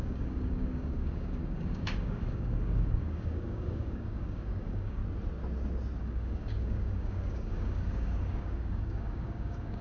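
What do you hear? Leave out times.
Road traffic on a city street: a steady low rumble of passing cars and buses.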